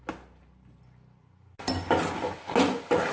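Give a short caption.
Metal spoon scraping and knocking against an aluminium kadai while okra is stirred.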